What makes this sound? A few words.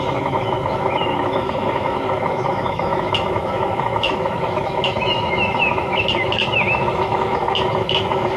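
bird calls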